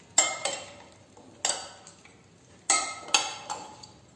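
Parboiled potato wedges being mixed with olive oil in a bowl: a utensil knocks and clatters against the bowl in irregular strokes, about six in all.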